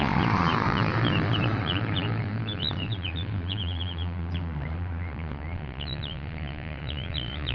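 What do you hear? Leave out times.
Small birds chirping over and over throughout, in quick short notes.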